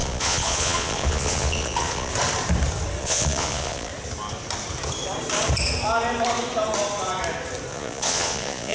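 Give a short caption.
Badminton play in a large sports hall: repeated short, sharp racket hits on shuttlecocks and thudding footfalls on the court floor, with voices in the background.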